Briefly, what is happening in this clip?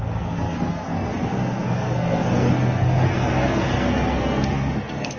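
A motor vehicle's engine running.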